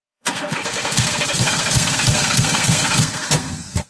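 An engine starting up and running with a regular low throb about three times a second, then cutting off sharply.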